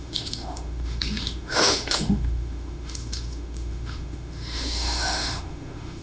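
Close-up eating of a balut: crackling shell and crunching bites with chewing, the loudest crunch about two seconds in, then a hiss lasting about a second near the end.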